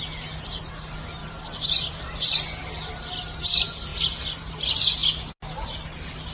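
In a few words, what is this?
bird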